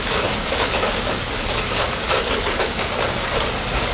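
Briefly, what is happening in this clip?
Steady rain, with many separate drops striking close by.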